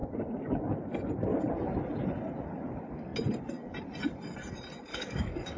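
Wind rumbling and buffeting on the microphone, with scattered short clicks and scuffs, most of them about halfway through.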